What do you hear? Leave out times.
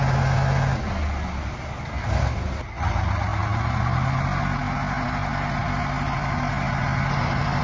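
Engine of a six-wheel-drive army truck working through muddy ruts at low speed.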